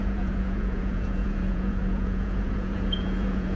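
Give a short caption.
Steady hum and rumble inside an LRT Jabodetabek light-rail car, with a constant low drone from the train's equipment.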